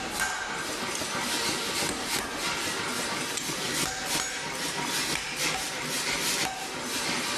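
Hammer blows on a hot titanium bar during forging: sharp metal-on-metal strikes at irregular intervals, roughly one a second, some leaving a short ring, over a steady background noise.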